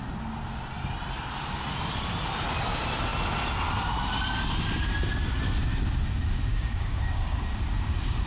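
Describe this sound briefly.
Airbus A330-300 jet engines at takeoff thrust on the takeoff roll.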